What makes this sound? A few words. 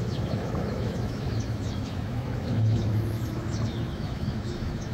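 wind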